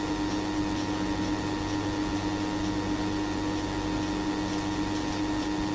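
Steady background hum and hiss with a constant low tone, unchanging throughout.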